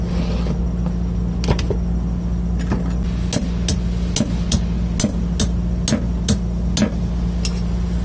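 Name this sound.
hand tools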